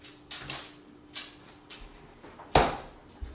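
Freezer being opened and shut to put a stuffed Kong toy inside: a series of knocks and clicks of the door and handling, ending in one firm thump of the door closing about two and a half seconds in.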